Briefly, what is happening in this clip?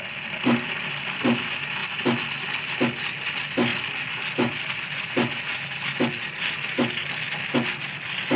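Steam wand of an Ascaso Dream Up thermoblock espresso machine hissing into a pitcher of milk as it is frothed.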